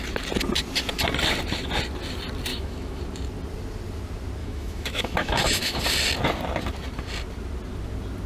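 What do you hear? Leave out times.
Handling noise against a gas water heater's sheet-metal combustion-chamber cover: irregular light scrapes and clicks.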